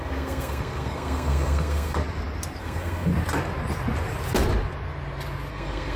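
Haima S5 crossover's tailgate being pulled down and shut: a couple of light clicks, then one loud thump about four seconds in, over a low rumble.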